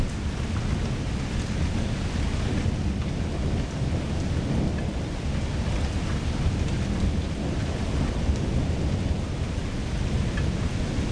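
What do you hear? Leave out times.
Thunderstorm: steady rain with a continuous low rumble of thunder, no single sharp clap standing out.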